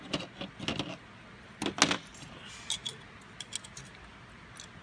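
Thin metal back plates clattering and clinking as they are picked up and handled, loudest about two seconds in. After that come a few lighter metallic ticks of pliers working at a hole in the plate.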